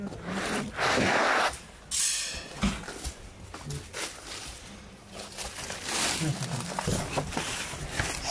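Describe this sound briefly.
Rustling and scraping of brambles, ivy and clothing as someone pushes through undergrowth with the camera, in irregular surges.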